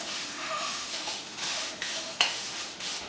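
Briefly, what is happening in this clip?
Wooden spatula scraping and knocking against a metal pan while stirring dry red chillies and cumin seeds as they dry-roast, with a few sharp knocks among the irregular scrapes.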